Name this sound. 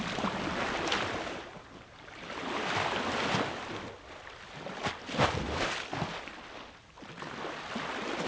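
water waves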